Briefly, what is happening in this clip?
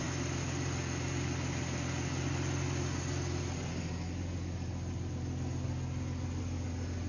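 MerCruiser Alpha One 4.3-litre V6 sterndrive engine idling steadily.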